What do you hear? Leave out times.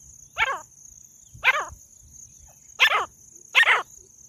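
Francolin hen calling.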